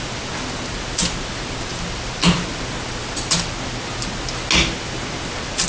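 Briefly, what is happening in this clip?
Uncapping fork's metal tines pricking into a honeycomb and lifting off the wax cappings.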